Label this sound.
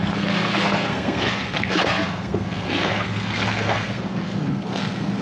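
lapping water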